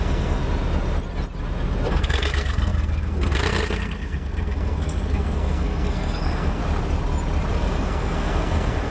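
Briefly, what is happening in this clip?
Mercedes-Benz SLR McLaren Roadster's supercharged V8 with a deep, low exhaust rumble as it crawls through traffic.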